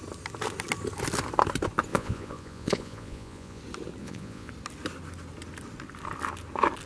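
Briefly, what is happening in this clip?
Irregular footsteps scuffing and crunching on rock and loose gravel as someone climbs down a rocky path, with sharp clicks throughout.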